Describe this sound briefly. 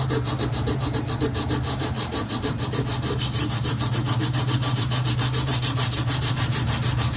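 Sandpaper rubbed back and forth by hand along the steel blade of a KA-BAR knife, cleaning it down to bare metal to get it ready for bluing. The strokes come quickly and evenly.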